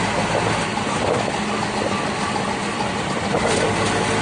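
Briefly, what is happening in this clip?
Auto-rickshaw engine running steadily with road and wind noise while driving.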